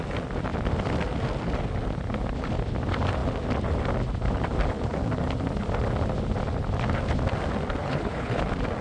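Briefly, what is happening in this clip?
Strong wind buffeting the microphone without letup, over the wash of waves breaking on a shingle beach.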